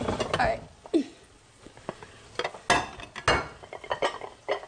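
Beef sizzling faintly in a nonstick frying pan as it is stirred, with a run of sharp clinks of utensils and dishes against the pan about halfway through, the loudest two near the middle.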